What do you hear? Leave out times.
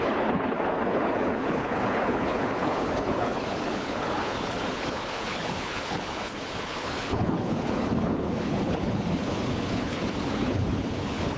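Steady heavy rain falling on tree leaves.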